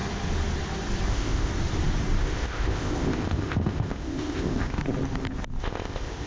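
Inside a 2016 Nova Bus LFSe battery-electric city bus on the move: steady road and tyre rumble through the cabin, with a few light rattles and knocks from the body.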